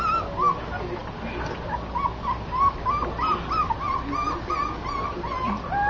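Young puppies whimpering in a steady run of short, high squeaks, about three a second.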